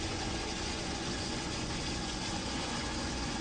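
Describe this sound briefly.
Wind and water noise.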